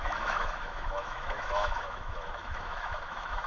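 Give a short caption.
Kasilof River current rushing steadily.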